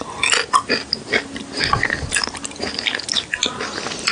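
A person biting into a raw rabbit-ears cactus pad and chewing it, with irregular crisp, wet crunches. The sharpest crunch comes with the bite right at the start.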